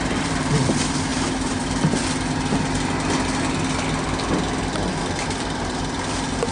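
Diesel train engine idling with a steady low hum while the train stands still at the station.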